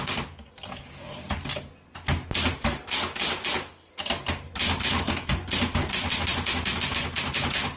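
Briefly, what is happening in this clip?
Optima Elite manual portable typewriter being typed on: rapid runs of sharp keystrokes as the typebars strike the platen, in several bursts with short pauses between them. A few softer clicks come first as the paper is rolled in.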